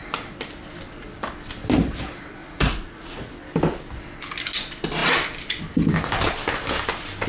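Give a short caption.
Hands unwrapping and opening a Topps Tier One baseball card box: plastic wrap crinkling and tearing, with sharp clicks and knocks of the cardboard box handled on the mat, in irregular bursts.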